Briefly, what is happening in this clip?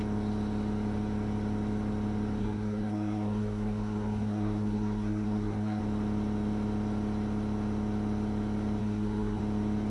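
Front-load garbage truck's engine running steadily at a low, even speed, heard from inside the cab.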